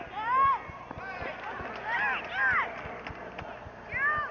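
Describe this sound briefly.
Players shouting indistinct calls across an open field during a soccer game: many short, overlapping shouts that rise and fall in pitch. Faint clicks are scattered throughout.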